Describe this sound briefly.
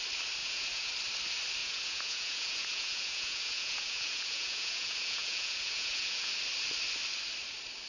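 Rain-swollen river rushing fast over a shallow, debris-strewn bed: a steady, hissing rush of white water.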